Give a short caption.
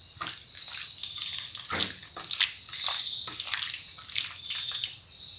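A bare hand squishing raw chicken pieces through a thick chilli-powder, pepper and turmeric marinade.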